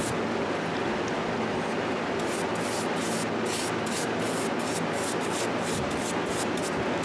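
Bristle brush scrubbing polyurethane varnish into a carved wooden figure: a dry, scratchy rubbing in quick repeated strokes, over a steady low hum.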